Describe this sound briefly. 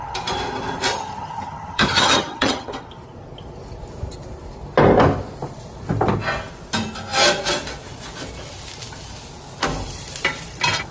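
A perforated metal spatula knocking and scraping on a cast-iron griddle as a folded mutabbaq is pressed and flipped, giving sharp clicks at irregular moments. A soft sizzle of the frying dough comes in between them.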